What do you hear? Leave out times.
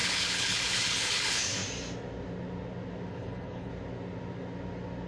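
M7 railcar toilet going through its flush cycle: three hissing bursts.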